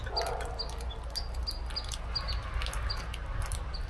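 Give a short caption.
Small forest birds calling.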